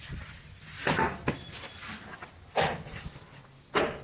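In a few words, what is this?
trowel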